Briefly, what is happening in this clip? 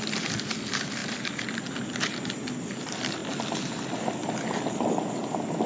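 Canada geese and mallards feeding at the water's edge: a busy run of small clicks and crackles from bills pecking and nibbling, over a steady high insect drone.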